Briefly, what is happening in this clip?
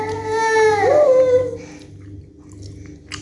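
A young child whining in drawn-out, high-pitched wails.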